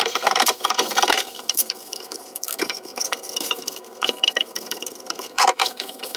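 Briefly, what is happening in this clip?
Hard clear-plastic vanity organizers being handled and wiped clean: a run of light clicks, clacks and rattles of plastic on plastic.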